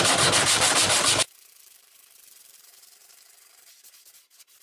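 80-grit sandpaper on a wooden 2x3 block rubbed quickly back and forth along a freshly routered Formica laminate edge, about seven strokes a second, smoothing the rough trimmed edge. It cuts off suddenly about one and a half seconds in, leaving near silence.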